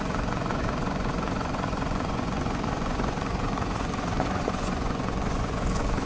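A 4WD's engine idling steadily with a low, even rumble.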